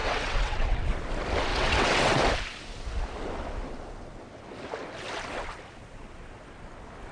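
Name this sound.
sea waves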